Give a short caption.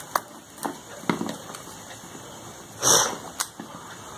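Cardboard smartphone box being handled, with scattered small clicks and taps as scissors cut through its seal sticker.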